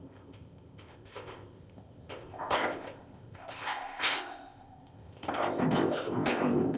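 Heavy metal clanking and rattling from the excavator and its trailer as the machine is readied for unloading, a few separate knocks and then a loud run of clatter in the last three seconds, over a steady diesel idle.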